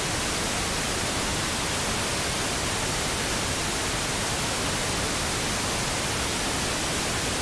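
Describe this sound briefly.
Loud, steady static hiss, brighter toward the high end, with no change and no other sound standing out above it.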